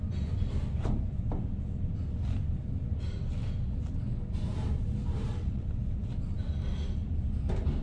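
Large kitchen knife cutting through a raw head of cabbage on a cutting board: crisp crunching slices through the leaves and a few sharp knocks of the blade on the board, over a steady low rumble.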